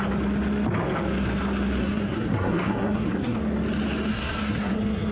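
Excavator's diesel engine running steadily while it works its bucket at a dump truck's steel body, with a few short knocks.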